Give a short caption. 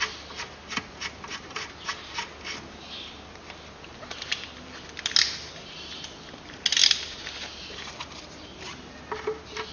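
Scattered metallic clinks, taps and scrapes of a hand tool as the oil-pan drain plug is screwed back in and tightened, a few clinks ringing briefly.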